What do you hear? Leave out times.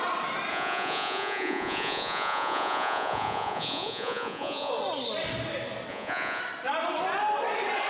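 Live indoor basketball game.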